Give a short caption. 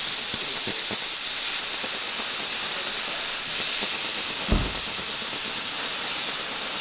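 Steady loud hiss of a CNC cutting torch cutting through metal plate.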